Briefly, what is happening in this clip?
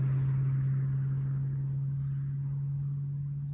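A passing engine.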